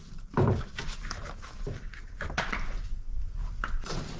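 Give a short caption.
Irregular metallic clinks, knocks and scraping of a power steering pump and hand tools being worked into place by hand in a car's engine bay, with rustling in between.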